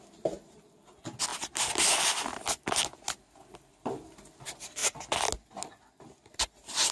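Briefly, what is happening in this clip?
Rustling and handling noises from people moving through the rooms of a house.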